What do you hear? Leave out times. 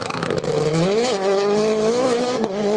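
Turbocharged four-cylinder WRC Rally1 rally cars at full throttle on a tarmac stage.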